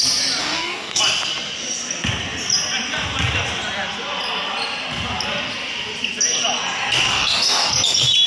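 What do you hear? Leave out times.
A basketball bouncing on a hardwood gym floor in a series of sharp knocks, echoing in the large hall, with players' voices in the background.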